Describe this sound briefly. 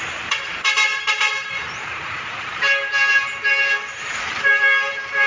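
Truck horns tooting repeatedly over the running engines of a convoy of heavy dump trucks.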